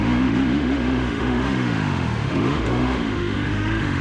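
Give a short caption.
Kawasaki motocross bike's engine, heard onboard, revving up and falling back over and over as the rider works the throttle around the track.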